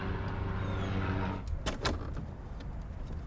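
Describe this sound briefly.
Minn Kota Terrova trolling motor and its bow mount clicking and clunking as the motor is swung up from stowed to deployed and laid back down.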